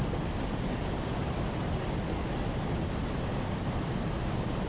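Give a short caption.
Steady rushing of a mountain stream, water tumbling over rocks and a small weir, as an even unbroken roar.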